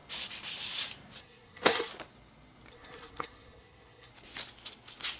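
Paper documentation leaflets being unfolded and handled: soft rustling of paper, with one sharp tap about two seconds in and a smaller one later.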